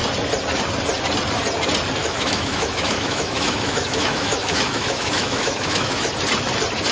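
Paper cup making machine running at production speed: a steady, dense mechanical clatter of fast, closely spaced clicks over a low hum.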